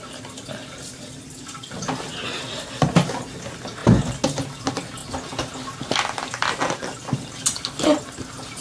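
Wet smacking and sucking mouth sounds from a lollipop being sucked close to the phone's microphone: scattered sharp clicks after a quiet start, with a single louder bump about three and a half seconds in.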